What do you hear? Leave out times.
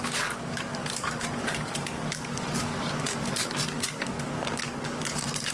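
Kitchen scissors snipping and cracking through cooked king crab leg shells, several pairs at once, giving many sharp clicks and crunches in quick, irregular succession. A steady low hum runs underneath.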